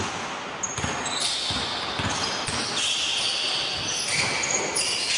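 Basketball game on an indoor court: sneakers squeak sharply and often on the floor as players cut and stop, and the ball bounces on the court during a dribble.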